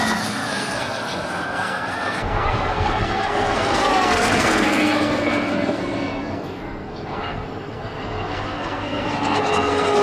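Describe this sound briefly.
Model turboprop turbine engines of RC scale Embraer T-27 Tucano planes whining in flight.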